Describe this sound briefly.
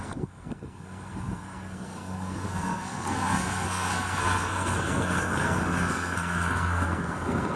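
Twin piston-engine propeller aircraft at takeoff power on its takeoff roll, a steady engine and propeller drone that swells as it passes close and fades as it moves off down the runway. Wind buffets the microphone.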